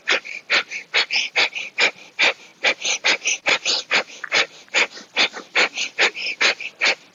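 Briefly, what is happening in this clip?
A woman's Kapalabhati breathing.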